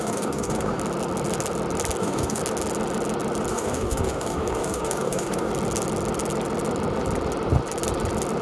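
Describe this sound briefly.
Radio-controlled Scania R620 model truck driving, heard from on its own trailer: a steady motor and drivetrain hum with a whine that slowly rises and falls as its speed changes.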